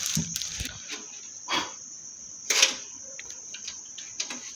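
Crickets chirring steadily at a high pitch, with short knocks and rustles about one and a half and two and a half seconds in from hands working a graphics card into a desktop PC case.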